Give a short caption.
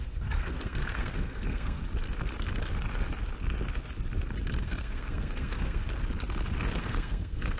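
Mountain bike descending a rough dirt singletrack: tyres crunching over dirt and roots, with constant chain and frame rattle and many small knocks. Wind rushes over the camera microphone, giving a steady low buffeting under it all.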